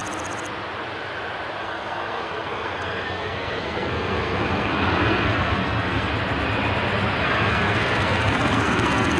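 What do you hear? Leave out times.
Airbus A350-900's Rolls-Royce Trent XWB jet engines running at taxi power as the airliner rolls past: a steady jet rumble and whine.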